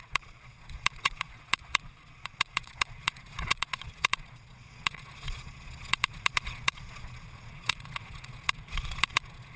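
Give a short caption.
Downhill mountain bike ridden fast down a bumpy dirt trail, heard from an on-board camera: a steady low rush of wind and tyre rumble with frequent irregular sharp clicks and rattles as the bike jolts over the ground.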